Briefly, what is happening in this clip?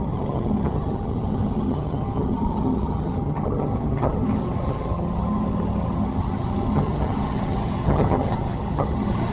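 Komatsu PC160 hydraulic excavator's diesel engine running steadily, heard from inside the cab as the bucket works, with scattered knocks and clanks.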